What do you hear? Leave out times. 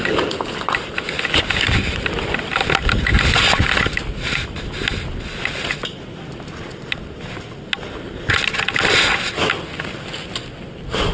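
Close movement noise of an airsoft player on the move.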